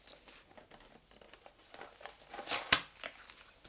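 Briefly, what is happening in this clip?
Packaging being unwrapped by hand: crinkling and tearing, with a few sharp clicks.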